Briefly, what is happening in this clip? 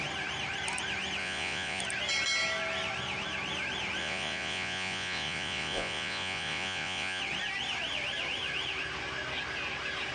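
Several emergency vehicle sirens sounding at once.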